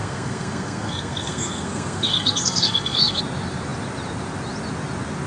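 A bird chirping in a quick series of high notes from about one and a half to three and a half seconds in, over a steady low outdoor background noise.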